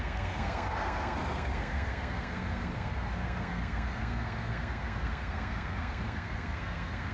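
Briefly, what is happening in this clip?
Road traffic: a steady low rumble of passing cars.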